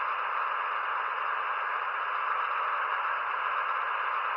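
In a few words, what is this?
model locomotive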